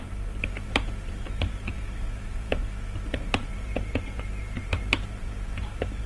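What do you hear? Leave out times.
Computer keyboard typing.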